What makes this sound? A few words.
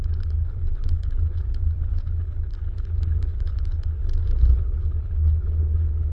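aircraft engine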